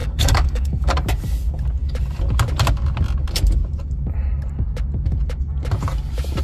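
Scattered clicks, knocks and rattles of plastic wiring-harness connectors and cables being handled and unplugged behind a car dash, over a low steady hum.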